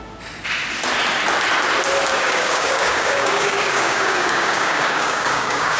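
The reverberant tail of a pipe organ's final chord dies away, and about a second later a congregation breaks into applause, which runs steadily and tapers off near the end.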